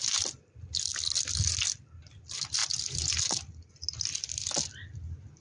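Wet cast net rustling and crackling as it is handled on the grass, in four bursts of about a second each with a few sharp clicks.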